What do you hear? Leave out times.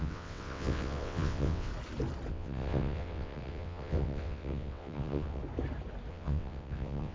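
Reverchon log flume boat floating along its water channel: steady rushing and sloshing of water around the hull, with wind buffeting the microphone and irregular small knocks throughout.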